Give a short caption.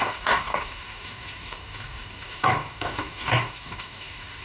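Hard plastic storage baskets and plastic detergent bottles knocking and clattering as they are handled and set down on a tiled floor, a string of scattered knocks.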